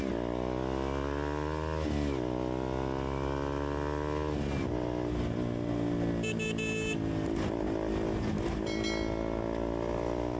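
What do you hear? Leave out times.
KTM RC 200's single-cylinder engine breathing through a loud SC Project aftermarket exhaust, accelerating hard through the gears: the pitch climbs steadily and drops back at each upshift, several times over.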